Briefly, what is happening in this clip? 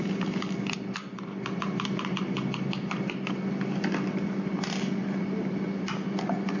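Water running from a dispenser into a glass tumbler, its pitch rising as the glass fills. After a cut, a spoon clinks rapidly against the glass while stirring a drink mix, over a steady low hum.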